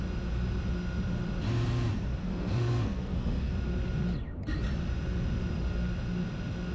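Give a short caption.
Motors of a GEPRC CineLog 35 cinewoop FPV drone spinning at idle while it sits armed on the ground: a steady high whine of several tones.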